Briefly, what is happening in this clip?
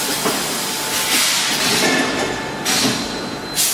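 CNC laser pipe cutting machine running: a steady, loud hiss with short clicks.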